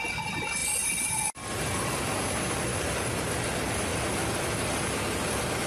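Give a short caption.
Helicopter heard from inside the cabin in flight: a loud, steady engine and rotor noise with a few steady whining tones.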